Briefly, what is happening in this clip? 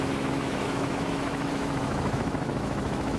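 Helicopter rotor and engine running steadily in flight, heard from on board through an open door.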